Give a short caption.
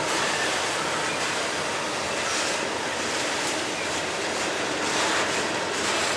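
Ballast hopper cars of a freight train rolling past, with steady wheel-on-rail noise and the clickety-clack of wheels over rail joints.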